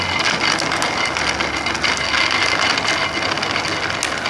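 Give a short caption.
A child's small bicycle with training wheels rolling over asphalt: a continuous rattling clatter with many irregular clicks.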